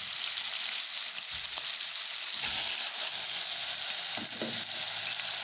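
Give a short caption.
Diced bacon and cubes of raw chicken breast sizzling in hot oil in a pan as the chicken is tipped in, a steady frying hiss with a few light knocks.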